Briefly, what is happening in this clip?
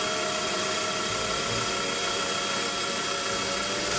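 Proxxon PD 250/e mini lathe running steadily with a light cut being taken across the face of a small brass-lined part.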